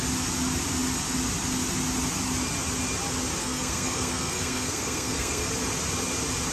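Siemens LRV4 light rail car running through a tunnel, heard from inside the passenger cabin: a steady rumble with a low hum that pulses about three times a second and fades somewhat in the second half. A faint high whine joins about two and a half seconds in.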